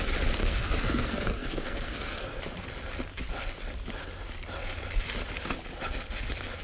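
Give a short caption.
Commencal Meta V4.2 mountain bike rolling over a trail carpeted with dry fallen leaves: a continuous crunching, crinkling rustle from the tyres with scattered knocks and rattles from the bike over bumps, over a low rumble.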